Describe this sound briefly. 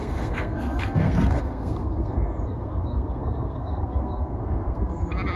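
Zwartbles ewes bleating.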